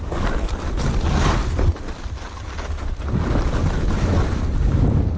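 Wind buffeting the microphone of a skier's point-of-view camera during a downhill run, over skis hissing and scraping through soft snow. The snow hiss swells twice, about half a second in and again about three and a half seconds in, as turns are made.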